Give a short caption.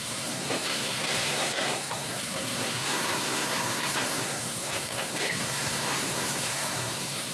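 Machinery of a glass ceramic-paint printing line running: roller conveyors and printing equipment give a steady hiss, broken by sharp metallic clicks and clanks at irregular intervals.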